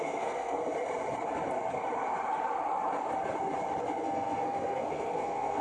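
Nagoya Municipal Subway 3000-series armature-chopper-controlled train running: a steady rolling rumble with several humming tones, one of which grows stronger about halfway through.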